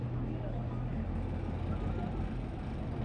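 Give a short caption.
A pickup truck's engine running steadily under throttle while its rear wheels spin on the wet boat ramp, trying to pull an empty trailer that is stuck on something and getting no traction.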